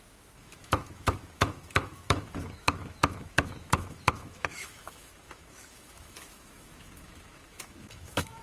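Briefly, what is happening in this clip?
Knife chopping pork on a wooden chopping block, mincing it.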